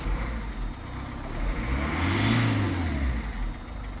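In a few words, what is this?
diesel engine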